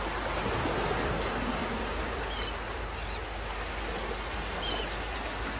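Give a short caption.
Steady rush of water running over the edge of an infinity pool.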